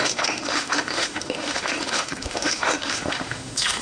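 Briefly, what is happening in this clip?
Close-miked chewing of a fresh rice-paper shrimp spring roll with lettuce and herbs.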